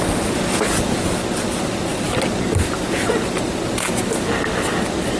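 A few faint, sharp clicks and taps, spaced a second or more apart, with a short rustle near the end.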